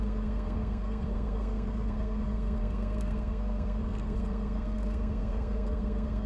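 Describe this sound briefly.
Bucket truck's engine idling steadily.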